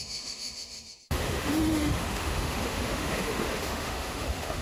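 Cicadas buzzing in a high, pulsing drone. About a second in, this cuts suddenly to sea water washing and splashing against a rocky shore: a steady rushing noise.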